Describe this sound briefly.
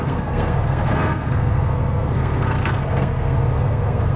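Truck diesel engine idling steadily, with a few short scrapes and knocks as a wooden push broom is pulled out from under a rubber strap and its handle bumps against the steel deck.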